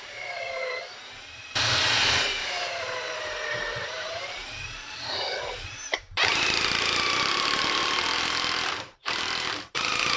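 Guild cordless drill boring pilot holes into hardwood, its motor whine rising and falling in pitch as the trigger is worked. Near the end, a Guild cordless impact driver runs in two short bursts, driving screws home.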